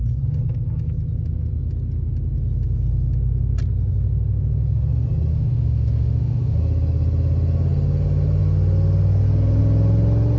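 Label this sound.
truck engine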